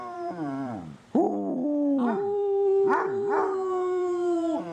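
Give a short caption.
Basset hound howling: a run of long, drawn-out howls, each starting abruptly, held.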